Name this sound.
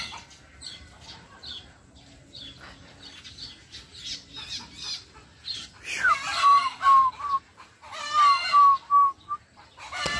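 parrot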